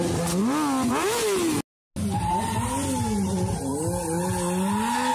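Stunt motorcycle engine held at high revs, its pitch swinging up and down as the rider spins the bike in smoking circles, with tyre squeal over it. The sound cuts out completely for a moment about one and a half seconds in.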